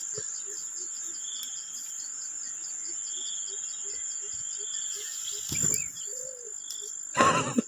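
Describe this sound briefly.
A steady chorus of insects chirring, a high held tone over a fast pulsing chirr.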